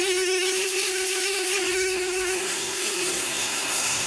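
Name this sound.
vacuum cleaner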